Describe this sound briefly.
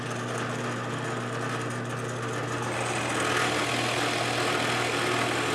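Drill press running steadily with a Forstner bit boring a thumb hole into a wooden handle.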